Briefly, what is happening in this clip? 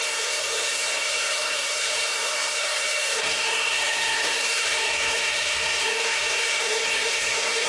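CNC router spindle running with a steady high whine while a ball-nose bit takes a finishing pass through a mahogany pattern.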